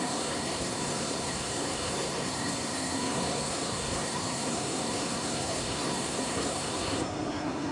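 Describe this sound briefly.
Wide-format inkjet printer running as the print feeds out.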